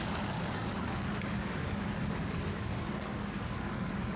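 Steady low rumble of engines running in the street, with a constant low hum and a few faint clicks.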